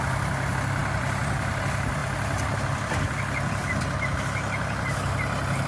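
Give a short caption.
Tractor diesel engine running steadily as it pulls and drives a tractor-mounted round baler picking up straw, the baler's machinery adding a clatter over the engine.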